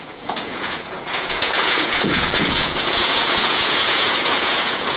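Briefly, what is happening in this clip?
Many sheets of paper rustling and flapping in a group's hands, with low voices of the group underneath.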